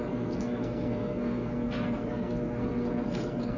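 Steady low hum in the room, with a few faint small clicks from fingers working at the cap of a small ink bottle.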